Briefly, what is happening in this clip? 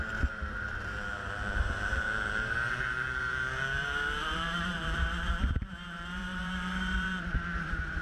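Racing kart's engine heard from on board.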